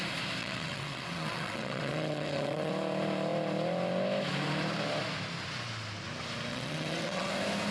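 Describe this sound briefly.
Subaru Impreza WRX's turbocharged flat-four engine revving as the car slides sideways on a wet skidpan.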